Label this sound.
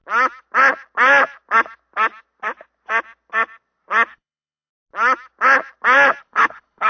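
duck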